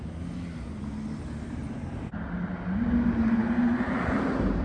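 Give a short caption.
Busy city traffic noise with car engines.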